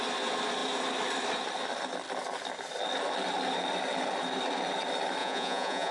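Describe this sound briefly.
A few light knocks and clicks.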